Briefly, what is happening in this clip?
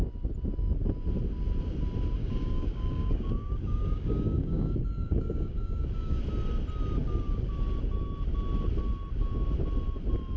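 Paragliding variometer beeping in quick, even pulses, its pitch drifting slowly up and down between about 1 and 1.3 kHz; steady beeping like this signals the glider climbing in lift. Under it, heavy wind rumble buffets the camera microphone.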